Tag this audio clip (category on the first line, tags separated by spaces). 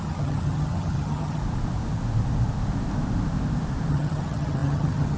Soundscapes > Nature
alice-holt-forest data-to-sound Dendrophone field-recording modified-soundscape phenological-recording raspberry-pi weather-data